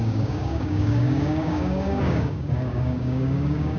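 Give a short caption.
Six-cylinder demolition derby cars' engines revving hard, their pitch rising and falling.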